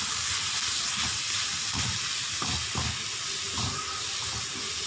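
Crushed broccoli and chopped onions frying in oil in a non-stick kadhai, with a steady sizzle as the broccoli's water cooks off. A wooden spatula stirs and scrapes through the mixture in a few short strokes.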